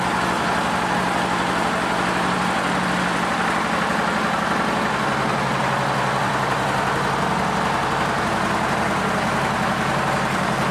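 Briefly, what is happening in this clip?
Harley-Davidson Dyna Switchback's air-cooled V-twin idling steadily through Vance & Hines aftermarket mufflers, just after start-up.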